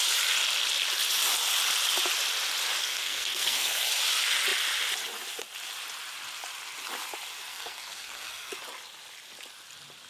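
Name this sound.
frying chicken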